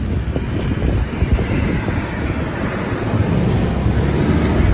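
Steady low rumble and hiss with no distinct events.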